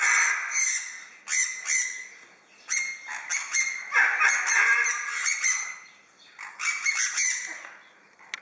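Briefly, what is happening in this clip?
Sun conures screeching.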